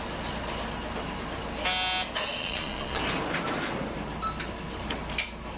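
Manyosen tram standing at a stop, its onboard equipment humming steadily. About two seconds in, a short beep sounds, followed at once by a brief hiss.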